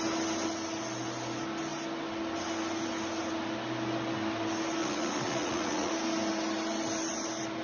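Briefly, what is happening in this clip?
Graco FinishPro air-assisted airless spray gun hissing as it sprays lacquer in three passes.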